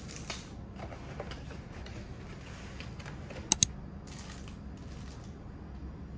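Small clicks and handling sounds as a cardboard takeaway box and a plastic-wrapped utensil are handled and the box is opened, over a low steady hum. Two sharp clicks, close together a little past the middle, are the loudest sounds.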